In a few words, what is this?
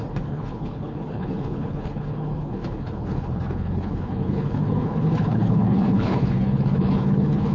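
motorhome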